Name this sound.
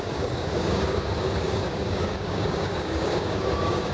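freight train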